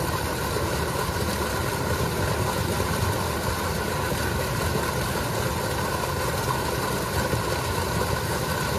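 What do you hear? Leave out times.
A motor running steadily, an even mechanical hum and rush with no change.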